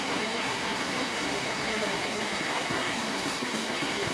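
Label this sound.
freight train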